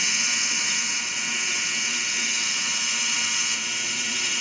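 Loud, steady electric buzz of an AC TIG welding arc on an aluminium throttle body, welding its flange.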